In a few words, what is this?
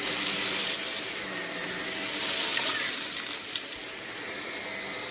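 vacuum cleaner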